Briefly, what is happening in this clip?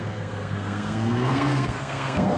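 Rally cars passing one after another on a special stage — a Volvo 240, a Citroën C3 rally car and an Alpine A110 — each engine revving hard and falling away through gear changes and lifts, with tyre noise over the loose surface.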